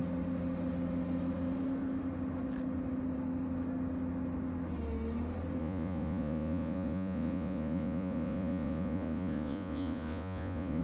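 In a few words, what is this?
excavator engine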